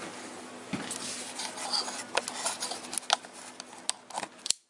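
Light clicks and small knocks of handling over a faint steady hum; all sound drops out near the end.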